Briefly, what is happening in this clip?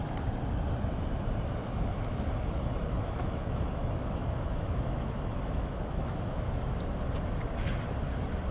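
Steady rushing of the tailwater below a dam, with some wind noise on the microphone.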